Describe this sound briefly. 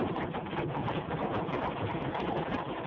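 Hail pelting a vehicle's roof and windshield, heard from inside the cabin as a dense, unbroken clatter of hits.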